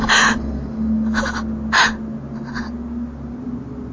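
A person's sharp, breathy gasps, four in about three seconds, the first and third the loudest, over a low steady hum that fades out near the end.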